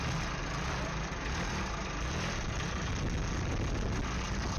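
Motorcycle engine running steadily while the motorcycle and sidecar ride along, loud and unbroken, heard from the sidecar.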